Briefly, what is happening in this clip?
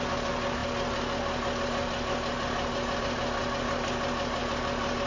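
An engine idling at a steady speed: a constant hum with an even pitch over a low rumble.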